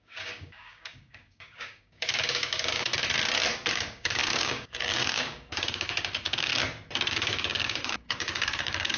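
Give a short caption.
5 mm magnetic balls clicking and rattling as they are pressed and snapped into rows by hand.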